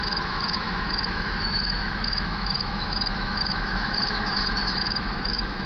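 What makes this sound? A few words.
cricket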